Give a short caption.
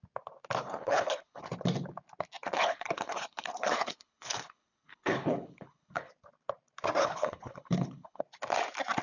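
Sealed trading-card hobby box being cut open with scissors and unpacked: irregular crinkling of plastic shrink wrap and tearing and rustling of cardboard and pack wrappers.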